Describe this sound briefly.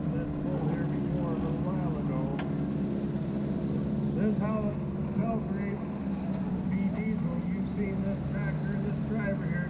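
Diesel garden tractor engine idling steadily at low speed, with voices talking over it.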